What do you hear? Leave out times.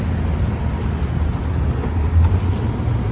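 Tesla Supercharger handle with its Magic Dock CCS adapter being pulled from the dock: a sharp click.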